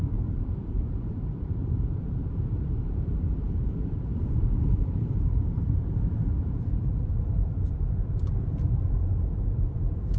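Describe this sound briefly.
Steady low rumble of a car driving at road speed, heard from inside the cabin: tyre, road and engine noise.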